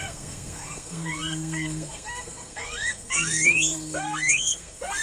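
Guinea pigs wheeking: a run of short, rising squeals, several a second, overlapping most densely about three seconds in. Two low, steady hums of about a second each sound under them, about one and three and a half seconds in.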